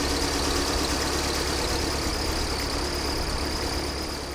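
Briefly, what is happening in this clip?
Portable band sawmill running, its engine and blade sounding together as it cuts a timber.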